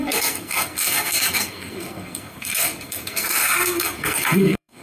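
Dishes and cutlery clinking and scraping during a meal of rice and fried fish: a scatter of short knocks and scrapes, with a brief vocal sound near the end.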